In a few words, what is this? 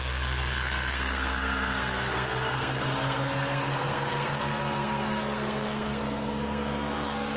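paramotor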